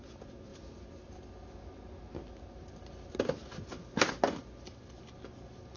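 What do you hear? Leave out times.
Small clicks, scrapes and rustles of fingers handling a tiny 6mm brushed drone motor wrapped in foam tape and its thin lead wires, over a faint steady hum.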